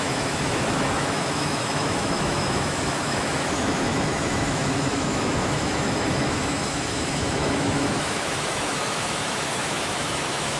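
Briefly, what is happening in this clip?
Steady rushing noise of aircraft engines running on a carrier flight deck.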